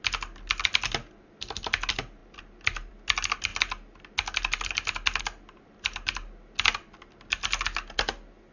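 Typing on a computer keyboard: quick runs of keystrokes with short pauses between them, stopping about a second before the end.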